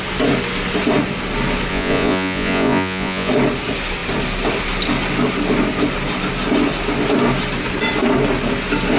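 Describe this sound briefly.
Boiled potato chunks frying in oil in a metal karahi, sizzling steadily, while a metal spatula scrapes and clinks against the pan with each stir.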